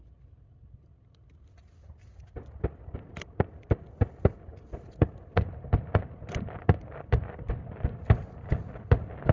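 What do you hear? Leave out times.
Aerial firework shells bursting, played back at triple speed.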